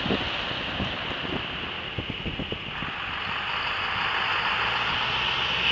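Scania V8 truck engines pulling away, with wind buffeting the microphone. About halfway through, a second truck's engine grows steadily louder as it comes closer.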